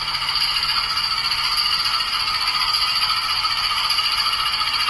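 Model Class 20 diesel locomotive running with its DCC sound decoder playing the diesel engine sound through a small speaker: a steady, fast mechanical rattle with almost no bass.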